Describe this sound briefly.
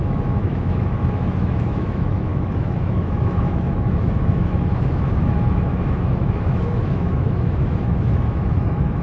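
Steady low rumble of boat engines with a faint steady whine above it, and wind buffeting the microphone.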